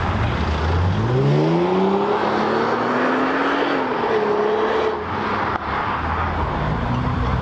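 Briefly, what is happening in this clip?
Car engines revving hard as cars accelerate away, the pitch climbing and dropping back at each gear change. There are three runs of acceleration.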